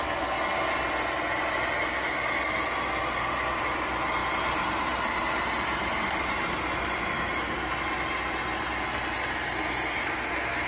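Model freight train cars rolling past on the track, their wheels giving a steady running sound, with one sharp click about six seconds in.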